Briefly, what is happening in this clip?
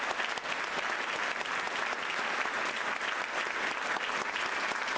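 Congregation applauding, a dense, steady clapping of many hands.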